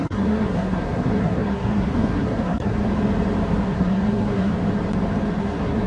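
Steady hum inside a stationary car's cabin: a low, even tone over a faint hiss, with a brief drop-out just after the start.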